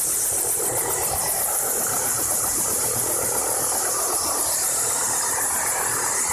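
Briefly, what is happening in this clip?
Bell Huey-type helicopter running on the ground: a loud, steady turbine whine with the fast, even beat of the main rotor blades.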